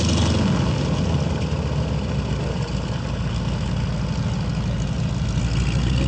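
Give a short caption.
Vintage propeller aircraft engines running at taxi power, led by the radial engine of a North American T-6 Texan trainer.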